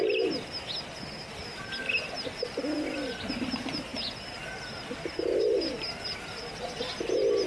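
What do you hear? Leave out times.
Rock pigeons cooing, low notes that come again and again, over a steady high twittering of small birds.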